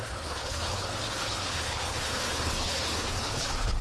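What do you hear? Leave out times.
Suzuki SFV650 Gladius's V-twin engine pulling away from a standstill and picking up speed, heard through a microphone inside the rider's helmet.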